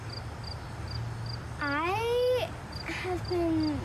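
Insects chirping steadily, about three short high chirps a second. About halfway in, a child's voice makes a drawn-out wordless sound rising in pitch, followed by brief murmurs near the end as she hesitates before answering.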